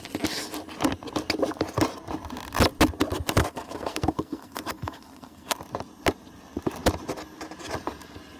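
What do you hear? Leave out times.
Close handling noise on a small camera's microphone.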